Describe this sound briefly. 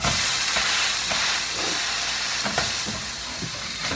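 Pork cutlets sizzling in a frying pan, with scattered light taps of a utensil against the pan.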